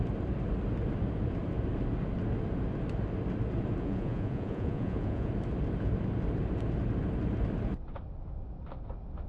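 Steady blizzard wind noise, a dense low rush. It drops and thins at a cut about seven and a half seconds in, leaving a few faint ticks.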